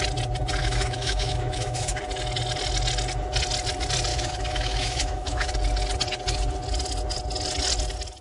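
Sandpaper rubbed by hand on a carved wooden lure body: a run of faint, quick scratching strokes over a steady low hum. The sound drops out for a moment near the end.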